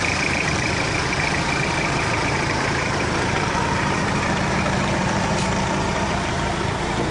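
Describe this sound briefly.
Diesel engine of a lifted Toyota Hilux LN106 pickup running steadily as the truck crawls slowly away over dirt.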